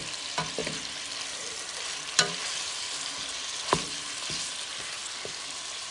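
Ground beef sizzling in a frying pan as a spatula breaks it up, with a steady hiss and a few sharp knocks of the spatula against the pan.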